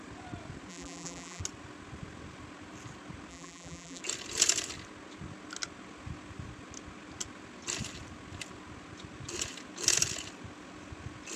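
Sewing machine running steadily, stitching a seam in thin cotton fabric, with a steady hum and fast rattle of the needle. A few brief louder brushing noises come as the cloth is shifted by hand.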